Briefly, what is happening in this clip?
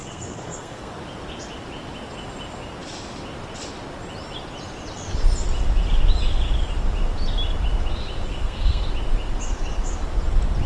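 Blue-and-white flycatcher and other forest birds.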